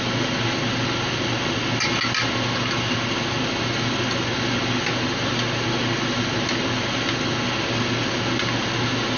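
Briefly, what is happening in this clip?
A steady mechanical hum, with a few light clicks of a spoon against a non-stick saucepan while the simmering oden is stirred.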